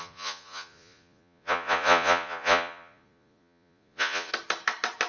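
A kitchen knife scraping and knocking against a metal box grater to clear grated Asian pear pulp into a bowl. The strokes come in three quick runs, the loudest about two seconds in and a fast run of about six a second near the end.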